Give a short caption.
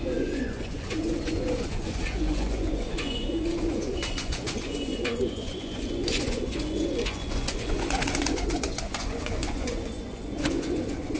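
A flock of domestic pigeons cooing, many low warbling calls overlapping without a break, with scattered light clicks.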